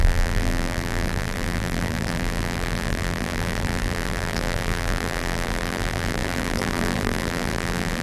Haki village - (binaural) car radio, grass trimmer and white stork
morning soundscape near a South-Estonian country house (binaural)